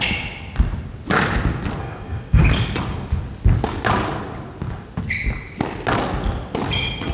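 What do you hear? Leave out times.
A squash rally.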